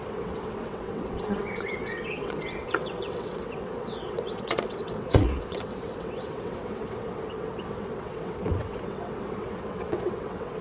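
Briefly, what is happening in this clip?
Steady hum of honeybees swarming over an open hive.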